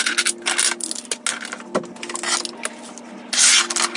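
Small plastic and metal makeup pots and compacts being handled, clicking and knocking as they are set down and slid across a wooden desk, with a louder scrape near the end.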